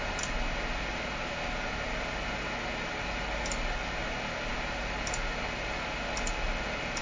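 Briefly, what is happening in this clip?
A computer mouse clicking, about a dozen separate single clicks spread irregularly, over a faint steady hum.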